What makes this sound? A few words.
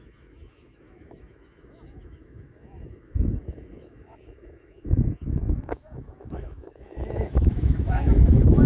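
shouting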